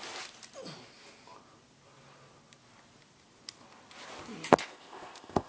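Rustling handling noise with several sharp clicks; the loudest click comes near the end.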